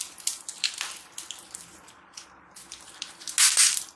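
Bead-filled pebble slime squeezed and kneaded by hand, giving a run of sticky, irregular crackles and pops. A louder burst of crunching comes near the end.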